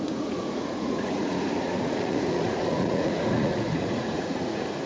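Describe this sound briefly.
Oily bilge water poured from a container into a funnel, splashing and gurgling.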